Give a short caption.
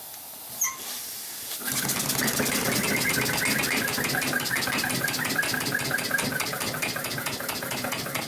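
Glass model steam engine.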